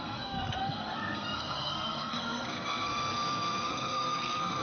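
Electric inertia starter on a Pratt & Whitney R-1830 Twin Wasp radial engine spinning up its flywheel before engagement: a steady mechanical whine of several tones slowly climbing in pitch, growing a little louder about three seconds in.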